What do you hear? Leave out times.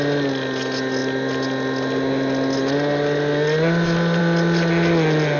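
Electric motor and pusher propeller of an EasyStar RC plane in flight, heard from on board: a steady buzzing drone whose pitch steps up and down many times as the throttle is changed, over a faint rush of air.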